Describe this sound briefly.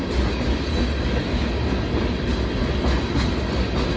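Empty railroad tank cars of a freight oil train rolling past, a continuous steady rumble of wheels on rail. Scattered wheel clacks over the rail joints and faint steady high ringing tones ride over the rumble.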